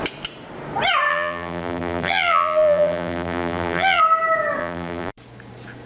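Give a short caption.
African grey parrot imitating a cat.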